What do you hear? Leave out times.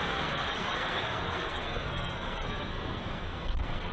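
Loud steady rushing noise.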